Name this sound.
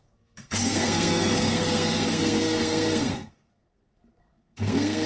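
mixer grinder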